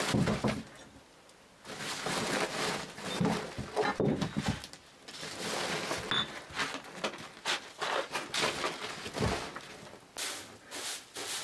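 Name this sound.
broom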